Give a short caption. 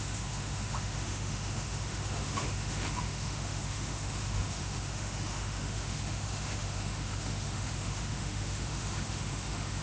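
Steady trickle and splash of water running into a koi pond, over a low steady hum.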